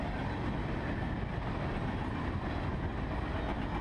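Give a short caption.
Freight train's open-top gondola cars rolling past close by: a loud, steady noise of steel wheels running on the rails, with a clickety-clack over the track.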